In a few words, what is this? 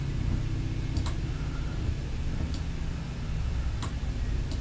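computer mouse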